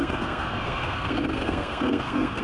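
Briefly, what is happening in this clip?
300 cc two-stroke enduro motorcycle engine, heard from on the bike. The throttle rolls on and off repeatedly, so the engine note rises and falls, with short drops as the throttle is shut.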